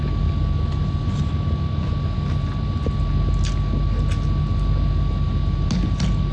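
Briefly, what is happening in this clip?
Eating by hand at a table: a few sharp clicks and taps from fingers, plate and bowl.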